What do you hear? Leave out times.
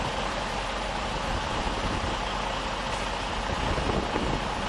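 Semi-truck diesel engine running steadily while the tractor-trailer is maneuvered into a parking spot.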